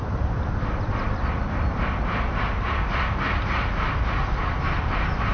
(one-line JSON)
{"title": "Poznan, Mateckiego street. city limits - field", "date": "2016-02-18 12:23:00", "description": "short stop on a nearby field. caws of a flock of crows reverberate here nicely. a turbo-propeller plane going astray. noisy street behind me. some construction close among the buildings. (sony d50)", "latitude": "52.46", "longitude": "16.90", "altitude": "97", "timezone": "Europe/Warsaw"}